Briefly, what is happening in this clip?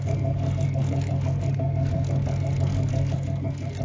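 A fishing boat's engine running steadily: a loud low hum with a steady high whine and a fast, even pulsing over it.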